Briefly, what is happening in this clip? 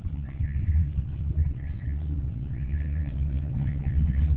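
Several heavy cruiser and touring motorcycles running together, a steady deep engine rumble that pulses unevenly.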